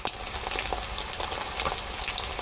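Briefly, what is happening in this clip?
An egg frying in hot oil in a nonstick wok.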